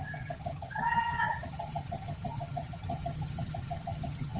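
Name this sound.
animal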